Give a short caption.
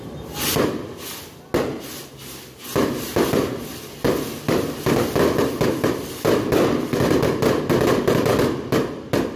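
Sky rockets (kwitis) firing in quick succession.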